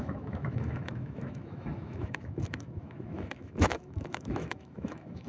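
Rubbing and handling noise on the recording phone's microphone, with scattered clicks and one sharp knock about three and a half seconds in.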